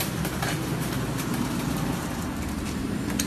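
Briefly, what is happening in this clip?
Coins clinking and buttons clicking at a vending machine, in scattered sharp clicks, over a steady low machine hum.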